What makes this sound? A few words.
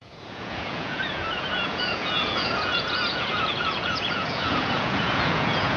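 birds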